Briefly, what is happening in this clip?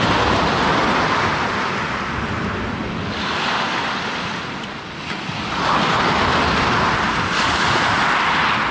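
Small lake waves breaking and washing up a pebble beach.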